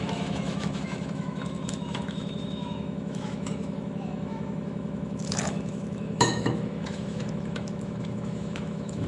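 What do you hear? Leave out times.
Spatula stirring thick chocolate cake batter in a plastic mixing bowl: soft, wet scraping with a few sharper knocks of the spatula against the bowl.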